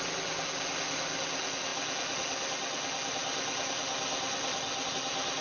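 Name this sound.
drill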